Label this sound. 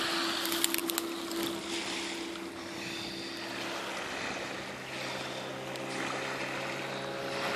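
wind and waves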